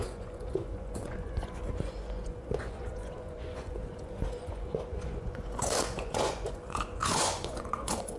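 Crunching of a thin, crisp white cracker bitten and chewed close to the microphone: a few soft clicks at first, then a run of loud, sharp crunches from about five seconds in.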